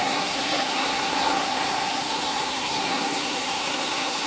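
A small engine running steadily at one constant pitch, a continuous hum.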